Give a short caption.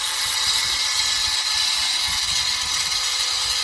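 Electric spit-roaster motor running steadily as it turns a whole lamb on the rod: a constant motor hum and whine.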